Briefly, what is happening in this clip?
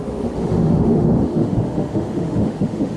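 Thunder rolling after a lightning flash.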